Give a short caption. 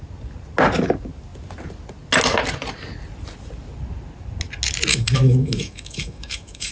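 Small metal crossbow-bolt parts handled on a wooden workbench: a few sharp clicks and knocks.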